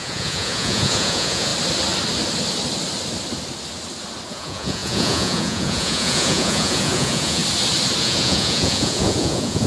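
Surf breaking and washing up a pebble beach in repeated waves, the wash swelling louder about five seconds in, with wind buffeting the microphone.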